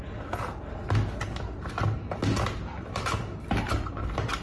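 A series of irregular light clicks and taps, about two or three a second, unevenly spaced.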